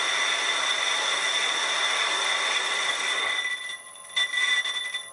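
High-speed-steel tool bit facing a cast iron faceplate on a vintage Karger lathe, giving a steady high-pitched squeal over the hiss of the cut. The lathe is running fast enough to burn up the high-speed-steel bit. The squeal dies down about three and a half seconds in, with a brief loud burst a little later.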